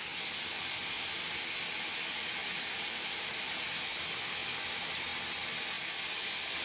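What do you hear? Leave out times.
Sawmill band saw cutting through a mahogany log: a loud, steady, high-pitched sawing noise from the running blade and machine.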